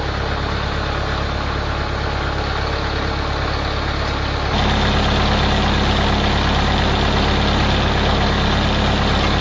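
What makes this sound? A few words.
engine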